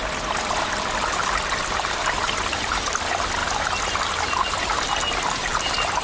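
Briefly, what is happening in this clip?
Recorded nature sounds of a stream trickling steadily.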